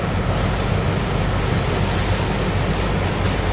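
Steady hiss with a low hum underneath, the background noise of an old lecture recording, with no distinct events.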